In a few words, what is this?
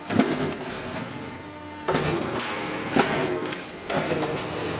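punch press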